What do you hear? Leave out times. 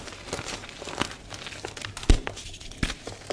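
Blocks of dyed gym chalk being crushed and crumbled by hand, giving a steady dry crunching and crackling of chalk pieces and powder.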